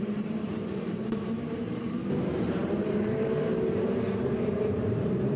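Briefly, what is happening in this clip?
A pack of F2 stock car engines racing, the pitch rising and falling as drivers rev and ease off through the turns.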